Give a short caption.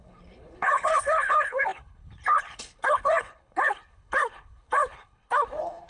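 A dog barking at an approaching decoy during protection table work.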